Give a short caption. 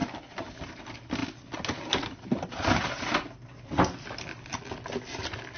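Cardboard and plastic packaging of a Pokémon card collection box being handled and opened by hand: irregular rustling, scraping and sharp little clicks.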